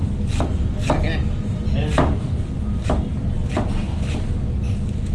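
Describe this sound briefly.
Kitchen knife chopping a head of cabbage on a cutting board.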